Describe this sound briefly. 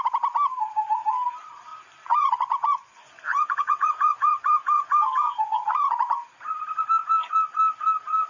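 Zebra dove cooing over and over: phrases of rapid staccato coos at a steady pitch, many ending in a lower, dipping note, with short pauses between phrases.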